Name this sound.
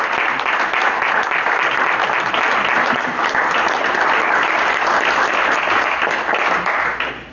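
applause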